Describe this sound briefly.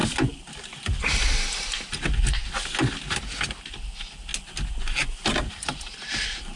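Plastic dash trim surround of a Toyota LandCruiser 70 series head unit being worked loose by hand: a scatter of sharp plastic clicks and knocks as its clips pop free, with rubbing and handling noise between them.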